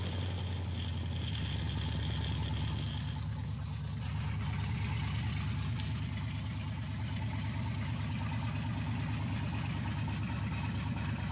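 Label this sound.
car engine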